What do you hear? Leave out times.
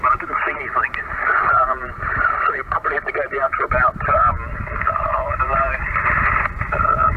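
Voice of a distant station received over HF single-sideband radio and played through a Yaesu FT-857D transceiver's speaker: thin, band-limited speech, with multipath echo on the signal.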